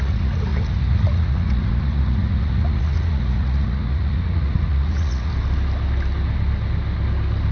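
Steady low rumble of wind buffeting the microphone at the creek edge.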